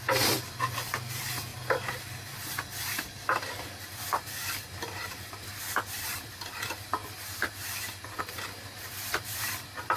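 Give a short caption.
Thin wooden rolling pin rolling out flatbread dough on a board.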